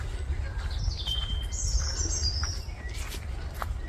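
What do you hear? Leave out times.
Footsteps on a woodland dirt path, with a few short bird chirps scattered through, over a steady low rumble on the microphone.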